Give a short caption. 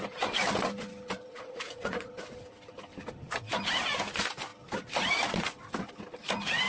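Irregular knocks and clatter of boards being handled and fed through a manual roller press.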